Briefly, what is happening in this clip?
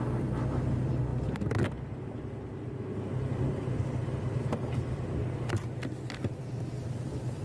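Truck engine running with road noise, heard from inside the cab.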